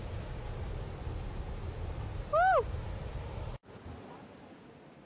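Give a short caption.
Waterfall rushing steadily, loud enough to cover speech.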